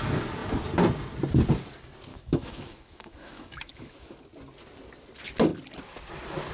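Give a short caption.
Hollow knocks and thumps on a small riveted metal dinghy as a person clambers over its bow and steps out onto the beach: about five separate knocks.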